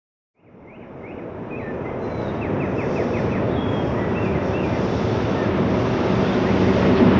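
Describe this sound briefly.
Sound example of birds chirping and a passing train.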